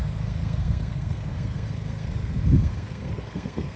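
BMW M135i's turbocharged four-cylinder engine idling with a steady low hum, and a brief louder low rumble near three seconds in.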